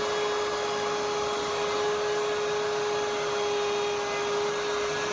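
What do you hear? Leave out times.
Compact handheld router running at full speed as it cuts wood: a steady, loud motor whine with a constant tone and a hiss over it.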